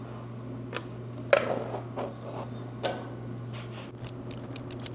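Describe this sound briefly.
Flush cutters snipping and breaking 3D-printed support material off a plastic print.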